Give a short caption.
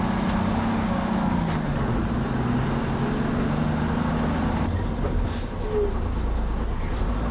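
MSRTC bus's diesel engine running under a steady road rumble, heard from the driver's cabin on the move.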